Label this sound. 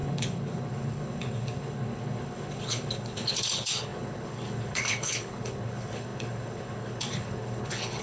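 floor tile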